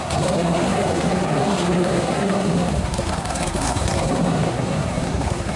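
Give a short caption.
The engine of a 1969 Chevrolet Camaro running through its exhaust as the car rolls by at low speed.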